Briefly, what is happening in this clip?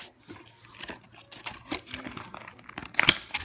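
Handling noises: a string of sharp knocks and taps.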